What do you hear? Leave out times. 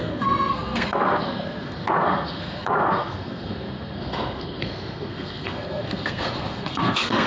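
A few sharp knocks of a cricket ball on bat and tiled paving.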